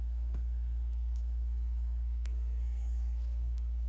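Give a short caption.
A steady low hum, unchanging throughout.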